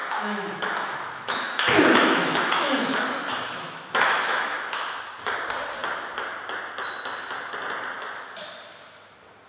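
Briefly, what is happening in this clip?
Table tennis ball knocking back and forth between bats and table in several fast rallies.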